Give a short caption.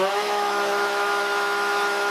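Small Husqvarna two-stroke chainsaw held at full throttle with a steady high pitch.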